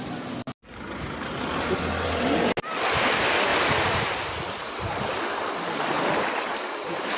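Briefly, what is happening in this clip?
Sea surf washing up on a sandy beach: a steady rush of water that swells and fades a few times.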